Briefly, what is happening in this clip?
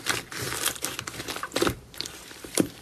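Hands squeezing and pressing slime: a dense run of crackles, pops and squelches, including foam-bead slime (floam) crackling under pressing fingers.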